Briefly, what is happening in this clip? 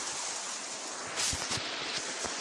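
Heavy rain falling as a steady, even hiss.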